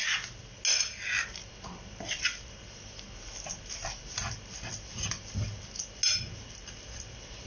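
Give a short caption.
Metal fork scraping and tapping against a ceramic dish while mashing and mixing a soft potato mixture, in irregular clicks and scrapes with a few sharper taps.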